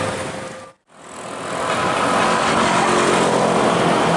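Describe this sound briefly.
Heavy trailer truck engine labouring up a steep grade amid traffic.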